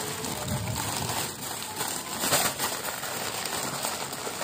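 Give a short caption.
Aluminium foil crinkling faintly as hands press and smooth it down over a baking dish.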